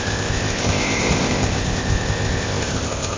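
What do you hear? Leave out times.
Small electric gear motors of a wooden RC toy tractor whining as it drives through mud, the pitch rising and falling with the throttle.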